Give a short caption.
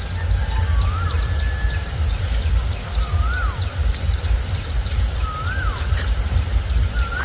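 An animal calling over and over.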